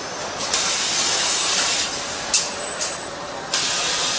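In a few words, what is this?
hiss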